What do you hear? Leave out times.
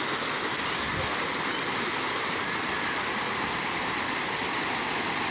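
Floodwater of a swollen river rushing past the bank, a steady, even noise of moving water.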